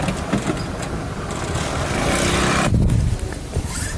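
A motor vehicle passing close by, its engine and road noise growing louder over about a second, then cut off abruptly.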